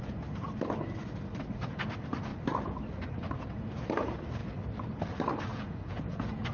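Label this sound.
tennis racket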